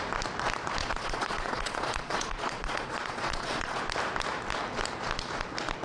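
Applause from a small group of people, with individual sharp hand claps standing out over a steady patter.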